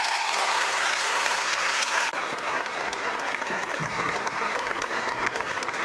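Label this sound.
applause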